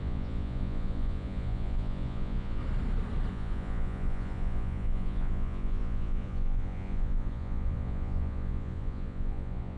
Lane, Sec., Zhongxiao E. Rd., Da'an Dist. - Walking on the road
Walking on the road, Hot weather, Bird calls, Construction noise